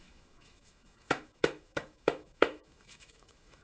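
Five sharp knocks, about three a second, rapped on a deck of tarot cards to cleanse it.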